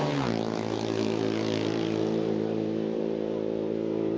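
Racing motorcycle engine at high revs going by on the road course. Its pitch drops about half a second in, then holds a steady, loud note.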